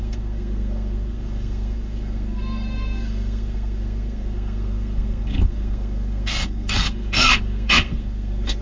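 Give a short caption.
Cordless drill run in short bursts.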